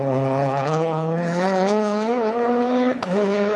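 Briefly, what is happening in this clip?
Peugeot 208 rally car's engine revving hard, falling and climbing again and again as the car slides around a tight turn. The tyres skid and squeal on the cobbles.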